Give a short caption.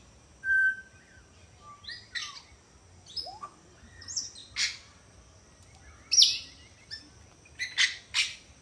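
Parrots whistling.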